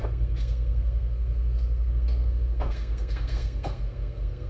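Steady low hum of room background noise, with a short rustle at the start and a few soft clicks.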